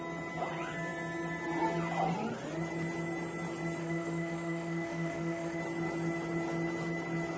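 Wire harness taping machine running, its motor-driven tape head spinning steadily to wrap tape around a cable bundle. It gives a steady whine whose pitch shifts briefly about half a second in and steps up near two and a half seconds in.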